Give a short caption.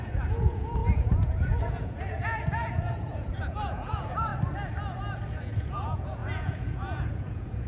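Footballers calling and shouting to each other in short bursts during a rondo passing drill, with occasional thuds of a football being kicked, over a steady low rumble.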